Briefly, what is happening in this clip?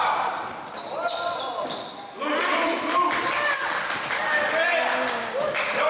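Live youth basketball game in a gym: the ball bouncing on the hardwood court amid indistinct shouting voices of players and spectators, echoing in the large hall.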